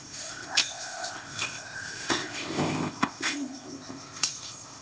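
Metal spoon clinking and scraping against a ceramic plate as leftover fried rice is scraped off it, with a handful of separate sharp clinks spread a second or so apart.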